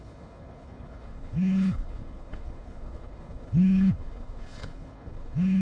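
A mobile phone vibrating on a hard surface: three short buzzes about two seconds apart, each starting with a quick rise in pitch and carrying a faint rattle.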